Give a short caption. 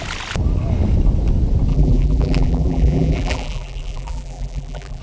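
Kayak being paddled on a lake: paddle strokes and water sounds over a low rumble that swells and fades.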